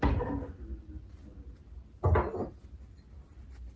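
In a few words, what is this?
bottle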